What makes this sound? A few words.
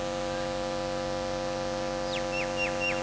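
hum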